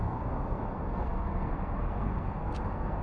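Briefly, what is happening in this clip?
Steady traffic noise.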